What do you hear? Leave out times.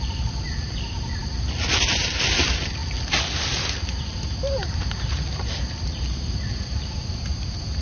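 Outdoor ambience: a steady high-pitched insect drone over a low rumble.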